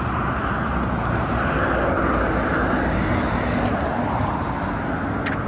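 Steady outdoor background noise: a low, continuous rumble under an even hiss, with a faint short tick about five and a half seconds in.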